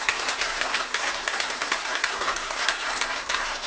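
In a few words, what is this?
audience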